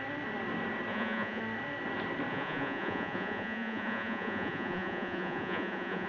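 Prusa i3 3D printer at work. Its stepper motors sound in short tones that jump and glide in pitch as the print head and bed move back and forth, over a steady high whine.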